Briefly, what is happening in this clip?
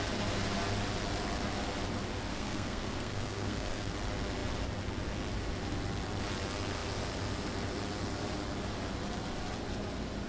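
Steady hiss-like background noise with a faint low hum underneath and no distinct events.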